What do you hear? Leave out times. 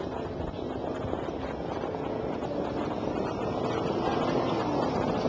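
Racetrack background noise while the harness field moves up behind the mobile starting gate: a steady rushing noise that slowly grows louder, with faint distant tones.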